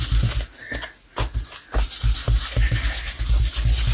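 Big ink blending brush rubbed over paper in quick repeated strokes, about three a second, each stroke landing as a dull knock on the work surface. A pause a little after one second ends with one sharp click.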